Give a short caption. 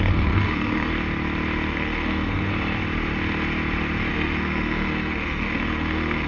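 ATV engine running steadily under way over sand, heard from a helmet-mounted camera with wind rumbling on the microphone.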